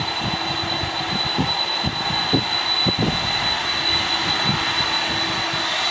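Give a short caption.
Boeing 747-400's four General Electric CF6 turbofans running at low thrust with a steady whine as the jumbo taxis onto the runway.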